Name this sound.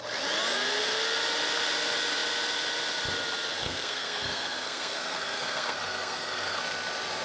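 chainsaw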